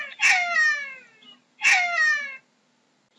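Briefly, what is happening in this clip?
Jackal giving repeated high yelping cries, each sliding down in pitch, in quick runs of two or three with short pauses between.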